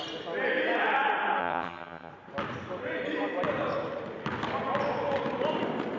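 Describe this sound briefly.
Live sound of an indoor basketball game in a gymnasium: a basketball bouncing on the hardwood court and players' voices calling out, with the room's echo.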